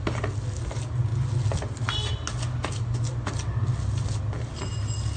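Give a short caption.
A hand mixing and squeezing mashed potato stuffing on a plate: soft squishing with scattered light ticks of fingers against the plate, over a steady low hum.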